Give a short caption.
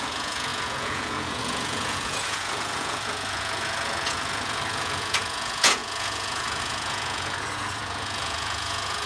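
Small electric mortar mixer starting up and running steadily, its drum tumbling dry sand and cement with a steady hiss over a low motor hum.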